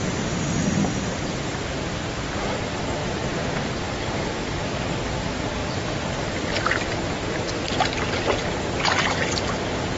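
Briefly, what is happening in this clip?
Hooked fish splashing at the water's surface beside a kayak.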